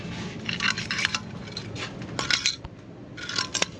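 Scraping and rubbing with light clinks and clicks as a wooden snap rat trap is picked up and handled on a dirt floor, in a few short bursts.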